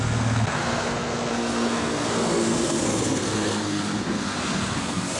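A steady engine idle cuts off abruptly less than a second in, replaced by the rushing noise of a motor vehicle going by on wet pavement, swelling and easing twice.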